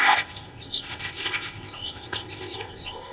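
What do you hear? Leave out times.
Month-old black chicks of an Indonesian black breed peeping in a cardboard box, with short high peeps throughout.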